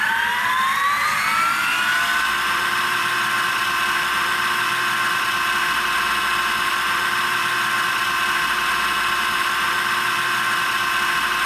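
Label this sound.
drone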